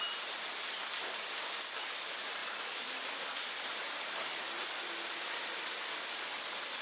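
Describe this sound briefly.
Steady hissing machine noise of a juice bottling production line running, with occasional light clicks.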